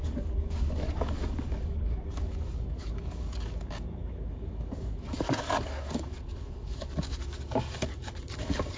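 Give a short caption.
A cardboard parcel being opened by hand.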